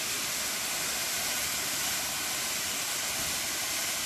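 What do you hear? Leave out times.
Kambam fireworks tower burning at full blast.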